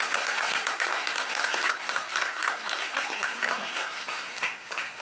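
Audience applauding, many hands clapping, fading away gradually toward the end.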